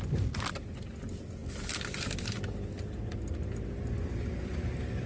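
Car driving slowly over an unpaved dirt road, with a steady low engine and road rumble. A few short rattles and knocks come from bumps in the first couple of seconds.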